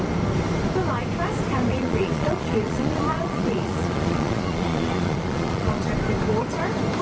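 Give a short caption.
Airliner cabin sound: background passenger chatter over the steady low hum of the cabin.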